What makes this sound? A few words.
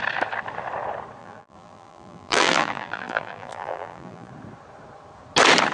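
pistol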